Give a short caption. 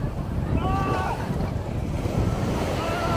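Small waves washing onto a sandy shore, with wind rumbling on the microphone.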